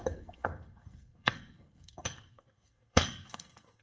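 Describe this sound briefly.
Metal shovel digging into stony soil.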